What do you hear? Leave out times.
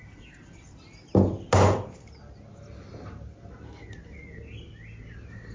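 Sharp knocks and taps of boiled eggs and wooden bowls against a wooden table and dishes, as eggshells are cracked and peeled and wooden bowls set down.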